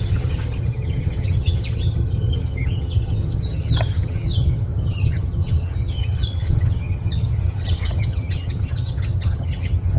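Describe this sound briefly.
Small birds chirping and twittering over a steady low rumble, with a few sharp snips of garden scissors cutting bean stems.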